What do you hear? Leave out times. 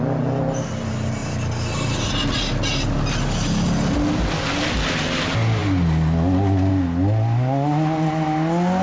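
A modified car's engine revving hard as it pulls away.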